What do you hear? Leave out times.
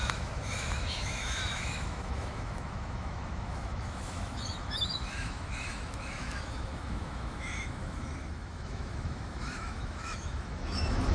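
Crow-like birds cawing again and again.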